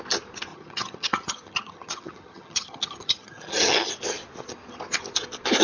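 Close-up mouth sounds of a man slurping and sucking the marrow out of braised lamb leg bones: many wet clicks and smacks, with a longer, louder slurp about three and a half seconds in and another near the end.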